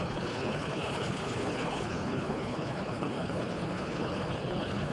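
Steady, even rumble and hiss of moving vehicles, with no distinct knocks or tones standing out.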